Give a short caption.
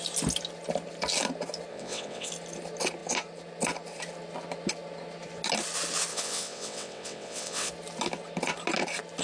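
Chef's knife knocking on a wooden cutting board in scattered chops and slices.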